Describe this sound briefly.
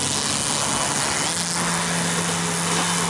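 Radio-controlled model aeroplane's engine and propeller running steadily at high power through its take-off run and climb-out; the sound starts abruptly.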